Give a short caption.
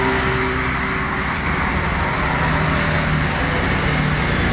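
A motor vehicle engine running steadily, its low hum shifting slowly in pitch over a constant hiss.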